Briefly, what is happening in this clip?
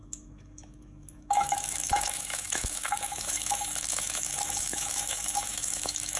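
Hot oil in a nonstick wok, quiet apart from a few faint clicks.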